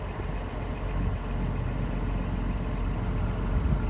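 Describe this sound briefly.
Scania R420 truck's straight-six diesel engine running steadily to power the loader crane's hydraulics while the boom is moved.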